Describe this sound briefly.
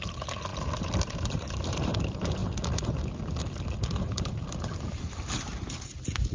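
Open wood fire crackling with a small brook trout roasting over it: many sharp, irregular crackles over a low rushing noise.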